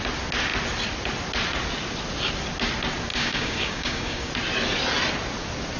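Chalk writing on a chalkboard: a series of sharp taps and short scratches as letters are written, then a longer scraping stroke near the end as the word is underlined.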